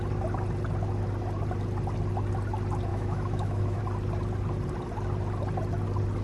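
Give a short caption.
Aquarium tank's water circulation: water trickling and bubbling over a steady low pump hum.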